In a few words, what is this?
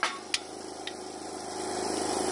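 angle grinder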